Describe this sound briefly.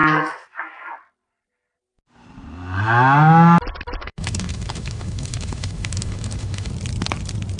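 Cattle mooing.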